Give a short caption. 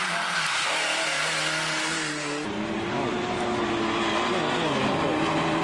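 Lada rally cars' four-cylinder engines at full throttle.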